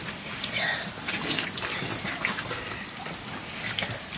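Hands mixing and scooping rice on metal plates: quiet, scattered small clicks and wet squishes.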